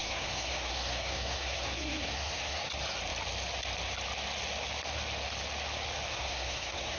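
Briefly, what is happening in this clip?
Small wild orange being peeled by hand and bitten into: a few short sharp clicks of peel and fruit over a faint, steady hiss of outdoor background.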